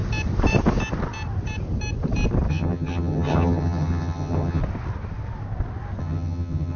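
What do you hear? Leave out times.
Wind buffeting the microphone in paraglider flight.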